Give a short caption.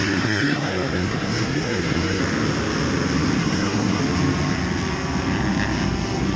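Motocross bike engine running at low revs, picked up by the rider's helmet camera while it rolls slowly along, with people talking close by.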